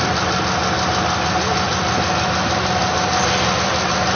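A locomotive running steadily at a standstill: a low hum with a steadier mid tone above it and a fast, even pulse.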